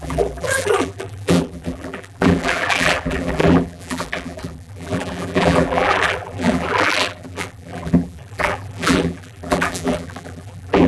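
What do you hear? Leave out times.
A plastic Sortimo tool case and its foam insert being handled on a wooden workbench. Irregular knocks, clacks and rustling scrapes.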